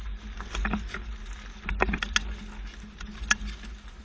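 Bike and Swagman XC2 hitch-mounted platform bike rack rattling with irregular clicks and knocks as the vehicle twists over alternating speed bumps, over a low, steady vehicle rumble.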